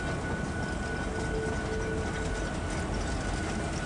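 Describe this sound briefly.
Bilevel Superliner passenger cars rolling past at close range: a steady rumble and clatter of wheels on the rails, with a thin steady high ring over it.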